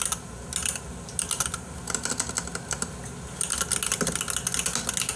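Typing on a computer keyboard: irregular runs of quick key clicks, thickest about four seconds in.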